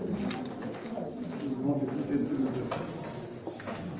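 Indistinct voices of several people talking in a crowded room, with a few light clicks and knocks.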